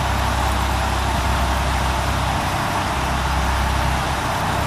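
Steady low rumble of a motor vehicle engine running, even throughout with no change in pitch.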